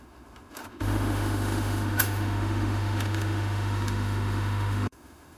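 Nescafé Dolce Gusto capsule coffee machine's pump buzzing steadily as it brews coffee into a mug, for about four seconds before cutting off abruptly. A couple of light knocks come just before, as the mug is set under the spout.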